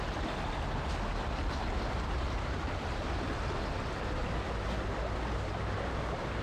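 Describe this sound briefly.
Steady rush of a shallow river flowing over riffles.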